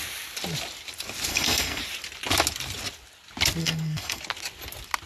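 Dry twigs and leaves rustling and crunching as they are handled and pushed together for kindling, in about five short, crisp bursts.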